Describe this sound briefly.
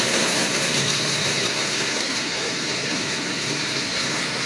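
N-scale model trains running: a steady whir of small electric motors and wheels on the track.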